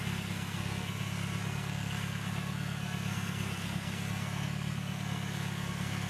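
1995 Mazda Miata's 1.8-litre four-cylinder engine idling steadily, left running with the heater on full to bleed air out of the freshly filled cooling system.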